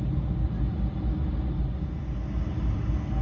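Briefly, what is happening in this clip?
Engines of slow-moving parade vehicles, fire trucks and pickups among them, running as they creep past: a steady low rumble with no distinct events.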